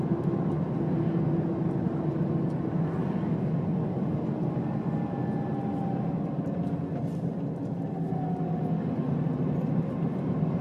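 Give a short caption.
Volvo diesel engine of a 1997 Steyr SL 12 bus running at road speed, heard from inside the passenger cabin as a steady low drone mixed with tyre and road noise.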